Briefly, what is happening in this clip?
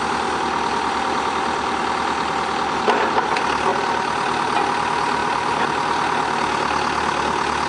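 Terex TLB840 backhoe loader's diesel engine running steadily while the backhoe arm is worked, with a few short knocks along the way.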